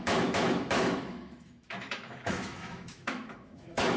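Pistol shots fired in rapid strings, about nine in all with brief pauses between the groups. Each shot rings on in the concrete-block room.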